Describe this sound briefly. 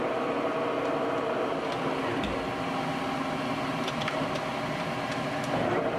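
Monarch 29 x 80 in engine lathe running under power, its drive and headstock gearing giving a steady mechanical hum with a whine.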